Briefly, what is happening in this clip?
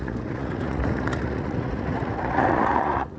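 Mountain bike rolling down a loose gravel track: a steady rumble of tyres on gravel.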